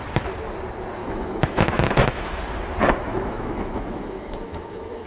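Aerial firework shells bursting: sharp bangs in quick clusters, one at the start, a rapid run about one and a half seconds in, a single bang about two and a half seconds in and another run near the end.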